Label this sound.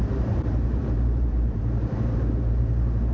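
boat engine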